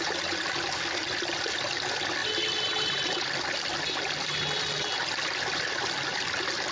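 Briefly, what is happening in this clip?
Chopped shallots and garlic frying in hot oil in a wok, a steady faint sizzle as they cook toward golden brown.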